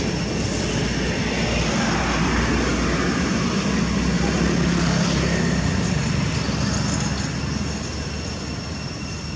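A steady, loud low engine drone that eases off a little near the end, with faint steady high-pitched tones above it.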